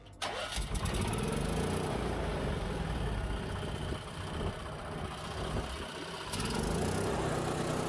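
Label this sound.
generator engine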